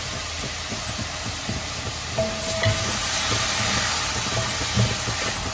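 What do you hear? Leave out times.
Frozen corn kernels, onions and moong dal sizzling with no oil in a stainless steel pan while a spatula stirs them.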